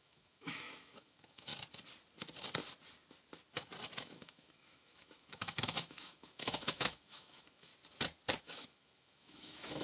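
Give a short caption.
A small folding knife slitting the packing tape on a cardboard box, with blade scrapes, tape tearing and light knocks against the cardboard coming in short, irregular bouts.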